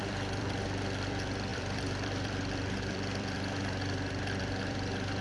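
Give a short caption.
Honda engine of a Toro Super Recycler walk-behind rotary mower running steadily under load as it cuts moderately wet, tall grass, with an even, unchanging drone.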